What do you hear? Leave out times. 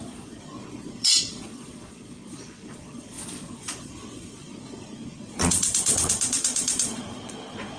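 Gas stove igniter clicking.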